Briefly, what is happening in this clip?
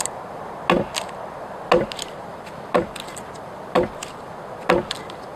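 Small axe chopping into a fresh, green wooden pole held upright.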